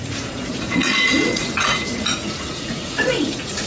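Dishes and cutlery clinking as they are handled and set down: a clatter about a second in, then two sharp clinks that ring briefly, and a softer knock near the end.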